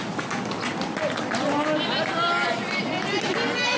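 Outdoor chatter and call-outs from players and spectators at a softball game, high young voices growing busier about halfway through, with scattered sharp knocks and one louder crack about a second in.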